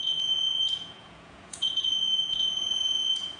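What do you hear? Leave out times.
Handheld VLF metal detector beeping a steady, high-pitched continuous tone with no metal near it: the fault being repaired, a detector that beeps constantly.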